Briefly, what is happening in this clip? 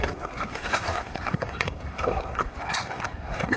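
A dog eating dry kibble, crunching and chewing in quick, irregular bites.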